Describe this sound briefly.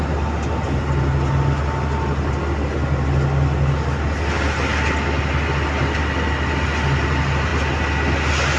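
Truck engine running and tyres on the road, heard from inside the cab while driving at a steady speed.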